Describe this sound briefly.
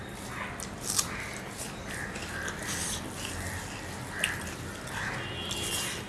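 Close-miked eating sounds: wet chewing and lip smacks, and fingers squishing rice mixed with curry on plates, with a few sharp clicks scattered through.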